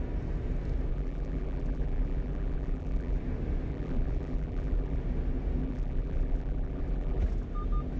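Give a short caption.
1-ton truck cruising at steady speed on an expressway: continuous engine and tyre-on-road rumble, even throughout.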